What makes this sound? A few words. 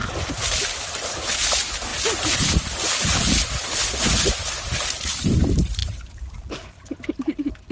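water splashing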